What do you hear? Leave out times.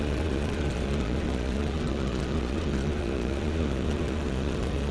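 L-13 Vivat motor glider's piston engine and propeller running steadily in flight, heard from inside the cockpit as an even drone with a deep hum.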